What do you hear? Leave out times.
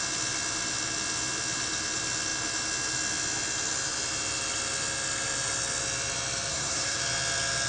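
Small electric liquid-circulation pump running steadily, a mechanical hum layered with several constant whining tones.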